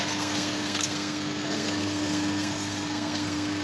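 A steady mechanical hum holding one constant tone over a low drone, with faint background noise.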